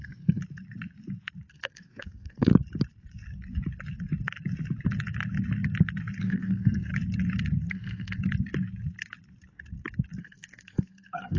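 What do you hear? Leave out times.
Muffled water sloshing and gurgling against a camera in the sea while snorkeling, with many small clicks throughout.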